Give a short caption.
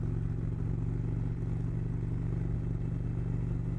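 2018 Indian Springfield's Thunder Stroke 111 V-twin running steadily at cruising speed, heard from the rider's seat, with road and wind noise over the engine.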